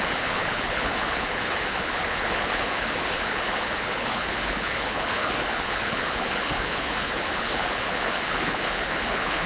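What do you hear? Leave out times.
Steady rain falling on open ground and vehicles, an even hiss.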